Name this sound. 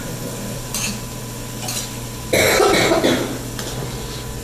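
cough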